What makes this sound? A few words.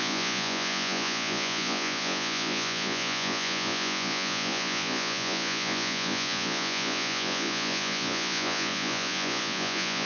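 stream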